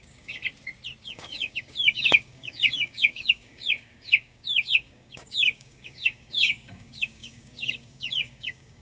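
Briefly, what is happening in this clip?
Young chickens peeping.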